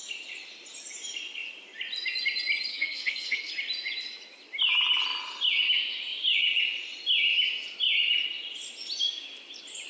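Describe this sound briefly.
A chorus of birds singing and chirping, many short calls overlapping.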